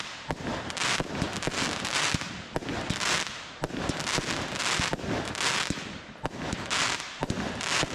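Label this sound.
fireworks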